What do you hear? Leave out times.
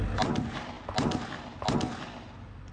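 Glock 45 9mm pistol firing slow, aimed single shots.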